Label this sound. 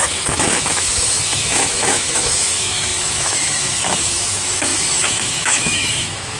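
packing tape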